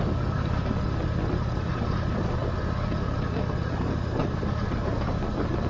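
Yamaha Raider 1850's V-twin engine running steadily at a constant cruising speed, heard from the rider's seat, its low note holding an even pitch with no shifting or revving.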